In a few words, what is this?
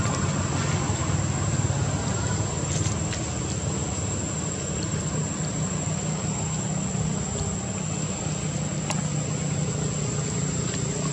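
engine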